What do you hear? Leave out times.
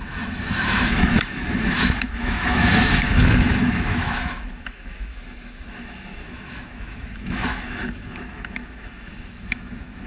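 Wind rushing over a helmet-mounted camera's microphone during a rope jump.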